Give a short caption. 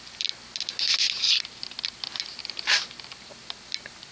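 Hampton Bay Patriot ceiling fan with a 188 mm Alaska spinner motor running at medium-low speed, a faint steady low hum.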